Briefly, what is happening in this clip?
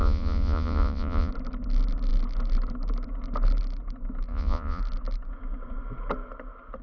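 Mountain bike riding over a dirt trail, heard from a camera mounted on the bike: a steady rumble of tyres and wind on the microphone, with frequent rattling clicks from the bike over bumps.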